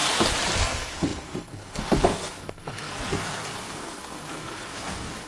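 Rushing noise, loudest at the start and fading away, with scattered knocks and clatter from someone moving about a wooden shed.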